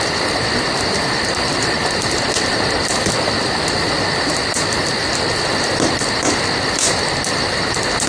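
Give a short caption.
Crickets chirping: a steady high trill with faint regular ticking and a few louder scattered clicks.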